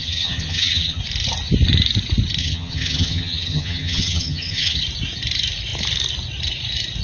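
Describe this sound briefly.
A steady, pulsing night chorus of insects.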